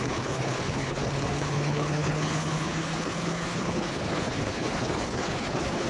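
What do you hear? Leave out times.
BMW S1000R's inline-four engine running at road speed, buried under steady wind rush on the microphone.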